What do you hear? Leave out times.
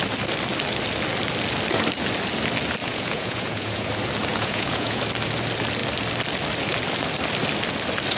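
Steady light rain.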